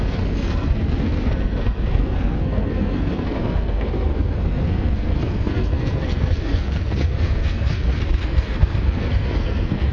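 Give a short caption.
Freight cars of a long mixed freight train (boxcars, covered hoppers, tank cars) rolling past close by. Their steel wheels make a steady rumble on the rail, with a constant run of rapid clicks as the wheels pass over the track.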